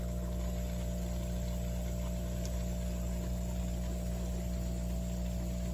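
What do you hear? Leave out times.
Steady low hum with several evenly spaced overtones, unchanging throughout, under a faint even hiss.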